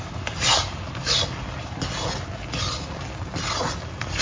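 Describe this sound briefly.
Spatula scraping and stirring thick carrot-jaggery malt paste in an iron wok.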